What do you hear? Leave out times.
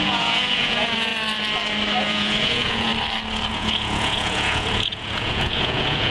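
Classic race cars running hard on a circuit, among them a six-cylinder Holden Torana XU-1, with engine notes rising and falling as they accelerate and change gear.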